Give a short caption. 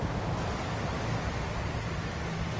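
Small ocean waves breaking and surf washing up the beach, with wind rumbling on the microphone.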